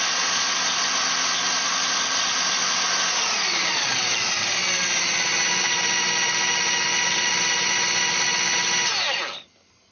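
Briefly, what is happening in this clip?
Electric hand drill, its trigger worked by a servo, spinning up and turning a spool to wind solder at about half speed, a steady whine.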